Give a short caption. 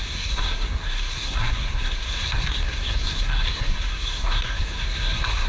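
A dragon boat crew paddling in unison.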